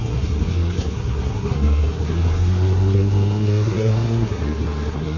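Porsche 911 flat-six engine accelerating away, its note rising steadily from about two seconds in and easing off near the end, over city traffic.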